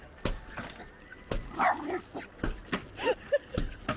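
Small dog barking and yipping excitedly, over sharp knocks of an axe striking a log about once a second.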